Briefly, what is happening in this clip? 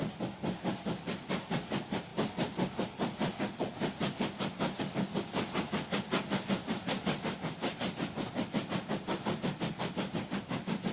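Recorded sound of a steam locomotive working.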